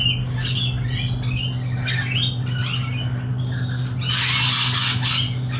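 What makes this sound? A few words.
lorikeet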